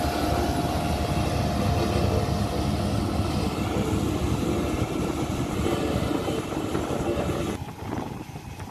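Diesel engine of a single-drum road roller running steadily as it compacts freshly laid gravel on a dirt road, moving away. About seven and a half seconds in, the higher part of the sound cuts off sharply and it grows quieter.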